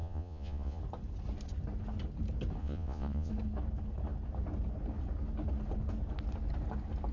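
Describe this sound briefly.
A 2011 Subaru Outback driving down a gravel road, heard from inside the cabin: a steady low rumble from tyres and engine, with frequent sharp clicks of gravel under the tyres.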